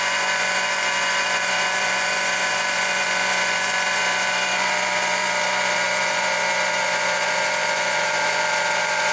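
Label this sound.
desktop computer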